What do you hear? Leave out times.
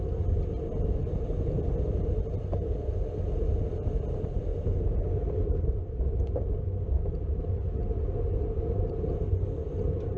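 Steady rush of wind over the microphone of a road bike ridden at race speed, mixed with constant tyre and road noise.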